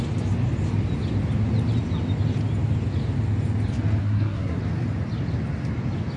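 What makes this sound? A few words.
traffic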